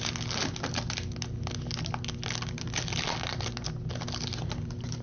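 Foil wrapper of a Finest baseball card pack crinkling as it is pulled open by hand: a rapid run of sharp crackles that stops about four and a half seconds in.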